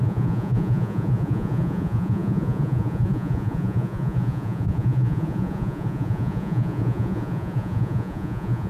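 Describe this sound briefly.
Steady low rumble of tyre, road and engine noise heard inside the cabin of a BMW 335i Gran Turismo cruising at constant speed. It stays even throughout.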